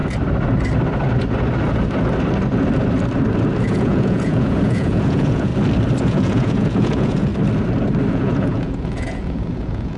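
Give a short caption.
Automatic car wash machine heard from inside the car's cabin.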